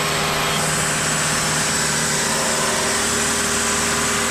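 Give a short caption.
Engine of a TimberKing 2520 band sawmill running steadily with a high hiss while the mill saws.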